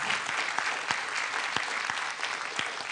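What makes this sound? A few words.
audience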